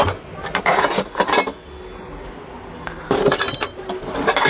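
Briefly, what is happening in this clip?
Miniature iron pots and pans clanking and clinking against one another as they are lifted out of a cardboard box, in a few bursts of clatter.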